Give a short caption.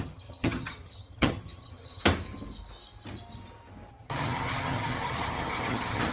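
Demolition knocks: a handful of sharp blows on wood and boards.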